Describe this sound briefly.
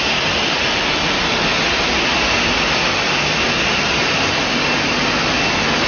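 Steady running noise of an ice pop filling and sealing line: an even mechanical din with a thin, steady high whine over it.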